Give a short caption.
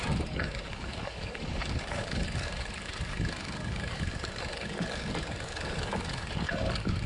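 Wind rumbling on the microphone as a mountain bike rolls over a rough dirt trail, with scattered clicks and knocks from the bike rattling over bumps.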